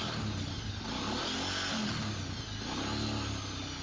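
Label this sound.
motorcycle exhaust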